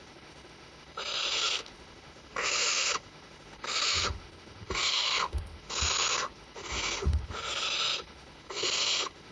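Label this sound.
barn owl chick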